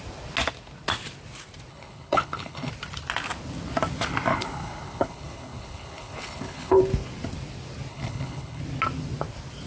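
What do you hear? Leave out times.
A series of sharp, sudden knocks, about eight at irregular gaps.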